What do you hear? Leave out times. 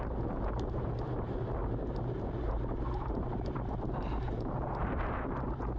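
Wind rushing over the microphone of a camera on a moving bicycle: a steady, loud low rumble, with faint scattered ticks above it.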